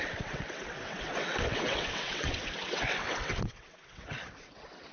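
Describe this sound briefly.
Wind on the microphone over sea water, with knocks and rubbing from handling a baitcasting rod and reel.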